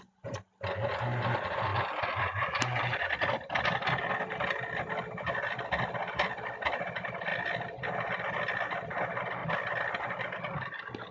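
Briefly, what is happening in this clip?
Stepper motors of a home-built 3D printer driving the print head along its rods during a print: a continuous buzzing whir whose pitch keeps shifting as the moves change.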